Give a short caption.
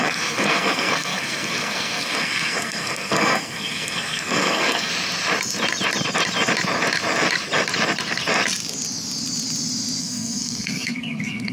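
Butane jet torch flame hissing.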